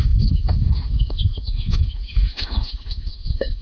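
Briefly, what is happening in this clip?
Chicks cheeping, many short high peeps one after another, over a louder steady low rumble.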